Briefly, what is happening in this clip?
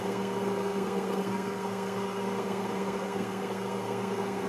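Steady machine whir and hum.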